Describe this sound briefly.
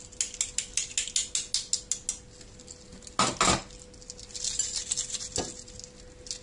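A table knife tapping rapidly on a hard-boiled egg to crack the shell, a quick run of light clicks.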